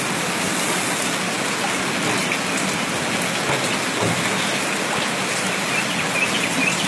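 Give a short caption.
Steady rain falling, an even, constant hiss.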